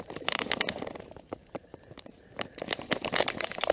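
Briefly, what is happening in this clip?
Fly reel's click drag ratcheting in bursts of rapid clicks while a hooked sea trout is played and wound in, with short pauses between bursts.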